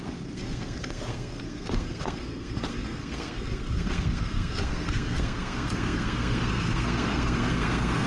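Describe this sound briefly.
Wind rumbling on the microphone, with a few scattered footsteps.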